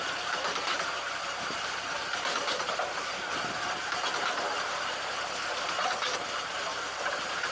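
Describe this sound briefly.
15-inch-gauge miniature railway carriage running along the track: a steady rolling noise.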